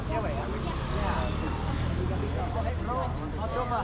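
People talking and laughing over busy street traffic, with a passing vehicle's engine humming low and steady through the middle.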